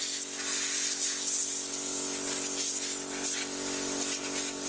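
Compressed air from an air-compressor hose hissing into an open desktop computer case, swelling and fading unevenly as it is aimed around the parts, over a steady hum.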